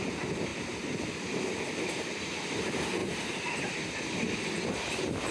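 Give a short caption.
Diesel freight train passing close.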